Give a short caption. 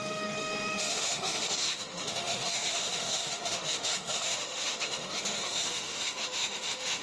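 Electric centrifugal juicer starting up and running loudly as peeled orange segments are pressed down its chute. Its motor whine rises and falls in pitch, with gritty grinding from the fruit on the spinning grater.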